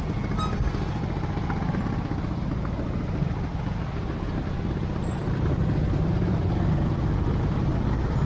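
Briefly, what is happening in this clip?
Slow, dense scooter and car traffic: small motorbike engines running and revving close by.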